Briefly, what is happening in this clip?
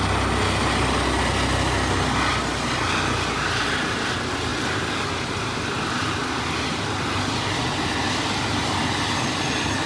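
Airbus H145 helicopter hovering and setting down on a helipad, with rotor downwash buffeting the microphone in irregular gusts.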